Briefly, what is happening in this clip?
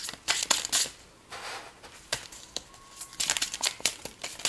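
A tarot deck being shuffled by hand, the cards rustling and flicking in repeated bursts.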